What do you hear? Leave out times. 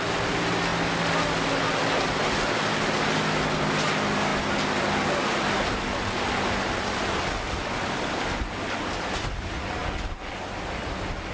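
Surf breaking and wind buffeting the microphone.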